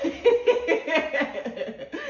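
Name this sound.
laughter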